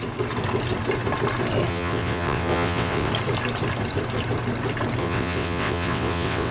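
A fresh batch of raw french fries in hot frying grease, bubbling and sizzling steadily with dense fine crackling as the moisture boils off.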